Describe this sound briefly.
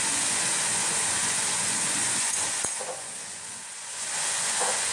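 Chopped vegetables (cauliflower, onion, carrot, capsicum) frying in an aluminium kadai while a metal spatula stirs them.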